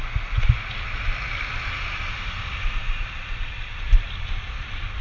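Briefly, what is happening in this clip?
Wind buffeting the microphone of a camera moving along a road, a gusty low rumble with a few stronger bumps, over a steady rushing hiss of travel.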